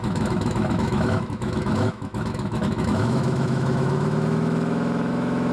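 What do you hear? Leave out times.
Drag car's engine revving hard on the starting line.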